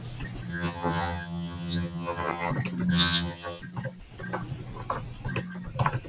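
Typing on a computer keyboard: quick, irregular key clicks in runs with short pauses, as text is entered in a document, over a faint steady low hum.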